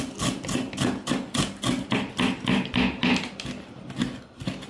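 Stainless steel chef's knife chopping fresh dill on a wooden cutting board: a steady run of sharp knocks, about three to four a second, that thins out and fades near the end.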